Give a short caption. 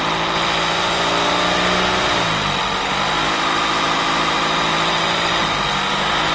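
Direct-injection (GDI) car engine running at raised revs during an intake-cleaner treatment.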